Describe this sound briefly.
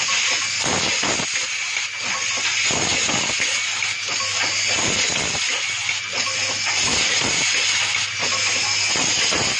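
Automatic switch assembly machine running.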